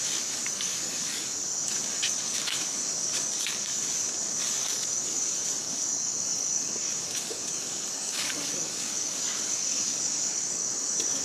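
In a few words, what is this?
insects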